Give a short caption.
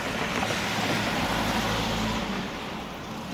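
Road traffic.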